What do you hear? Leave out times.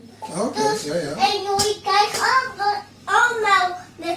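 A young child singing, with some notes held, and a few sharp hand claps or knocks in between.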